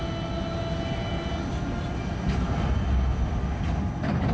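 Lille metro train, a rubber-tyred automated VAL, making a steady low rumble in an underground station, with a short loud burst of noise near the end.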